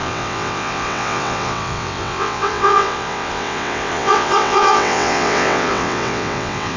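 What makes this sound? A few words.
vehicle horn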